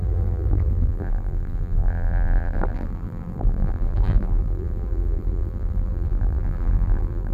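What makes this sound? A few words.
car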